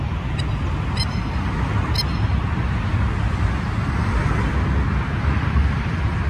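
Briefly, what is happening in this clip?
Outdoor ambience on a golf course: a steady low rumble.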